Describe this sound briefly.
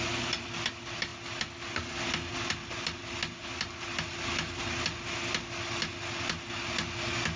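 Electric pool pump running steadily with a low motor hum.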